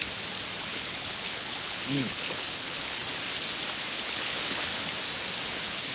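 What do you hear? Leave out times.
Heavy rain pouring steadily off a roof edge onto pavement, an even hiss.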